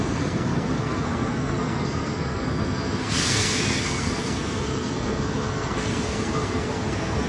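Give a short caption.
A 1958 Fiat Materfer series 3000 tram running along street tracks, heard from inside the cab: a steady rumble of wheels on rail and a running hum.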